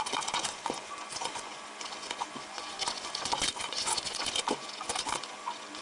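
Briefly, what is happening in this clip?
Masking tape being peeled off a climbing shoe and handled: irregular crackling, rasping tears and crinkling, with sharp clicks here and there.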